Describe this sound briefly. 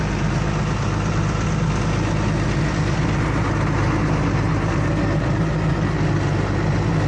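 Engine of farm machinery running steadily at a constant speed.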